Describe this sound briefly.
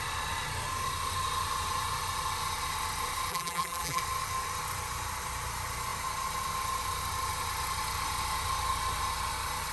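Oreck Orbiter orbital floor machine running steadily, its brush scrubbing wet tile and grout: a steady motor hum with a constant whine.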